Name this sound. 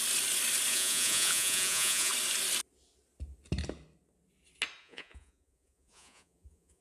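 tap water, knife cutting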